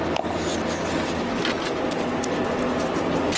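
A steady low mechanical drone with a few short clicks over it.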